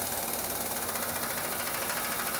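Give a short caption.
Pneumatic wrench running steadily while fully tightening a bolt.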